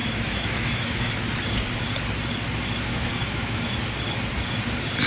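Insects trilling steadily in a high-pitched chorus, with a fainter call pulsing at a regular beat beneath it.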